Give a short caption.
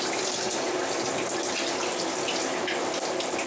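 Shower running into a bathtub: a steady hiss of falling water with many small spatters as the spray hits the tub and a wet cat.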